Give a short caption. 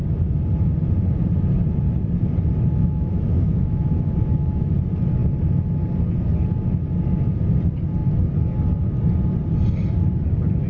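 Steady low rumble of a Boeing 787-9 airliner's cabin as the plane rolls along the ground, with a faint steady whine above it.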